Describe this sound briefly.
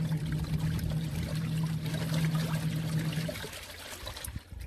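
Kuppet portable twin-tub washing machine agitating a rinse load: a steady motor hum with water churning and sloshing in the tub.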